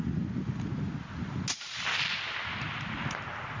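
A single shot from a suppressed .260 Remington bolt-action rifle fitted with a Jaki suppressor, about two seconds in, with a sharp report followed by an echo that fades over a second or so. A steady low rumble runs underneath.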